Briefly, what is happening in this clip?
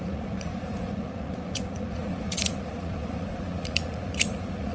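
Sharp metallic clicks from a copper-and-stainless 'Top D' fidget being worked in the hand, as its post slides along the track and snaps into its detent-ball stops.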